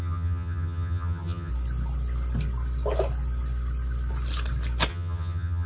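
A few light clicks and taps from a large all-brass padlock being turned over in the hands, the sharpest just after five seconds in, over a steady low hum.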